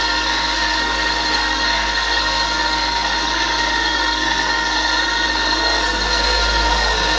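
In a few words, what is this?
milling machine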